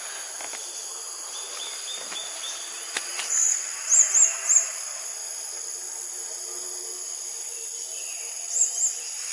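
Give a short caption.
Steady high-pitched insect chorus.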